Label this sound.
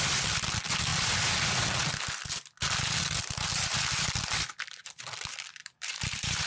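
plastic bag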